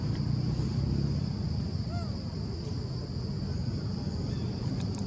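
Steady, unbroken high-pitched drone of insects in the forest, with a faint short chirp-like call about two seconds in.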